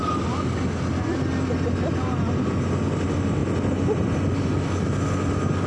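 Motorcycle engine running steadily at cruising speed, under a constant rush of wind and road noise, with a thin steady whine above it.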